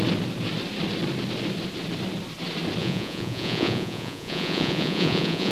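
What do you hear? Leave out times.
Continuous rumble of massed drums rolling, swelling and ebbing in waves.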